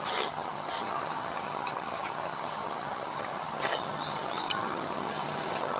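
A person sipping hot udon broth from an instant-noodle cup: two short slurps near the start and another about three and a half seconds in, with a small click shortly after, over a steady background hiss.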